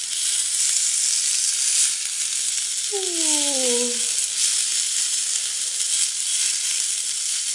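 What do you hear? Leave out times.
Chicken meatballs sizzling in hot oil in a cast iron skillet, a steady frying hiss, as tongs turn them in the pan.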